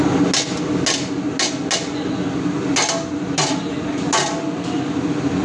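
Metal spatula clanking against a large cooking pan while noodles and shredded cheese are stirred, about seven sharp strikes at uneven intervals. A steady hum runs underneath.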